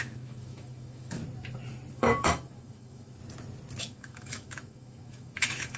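Eggs being knocked against a mixing bowl and cracked into it: a series of sharp taps and clicks, the loudest a double knock about two seconds in.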